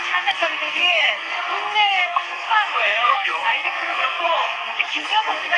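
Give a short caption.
Arena crowd at a volleyball match heard through a TV sports broadcast: many voices at once, steady throughout.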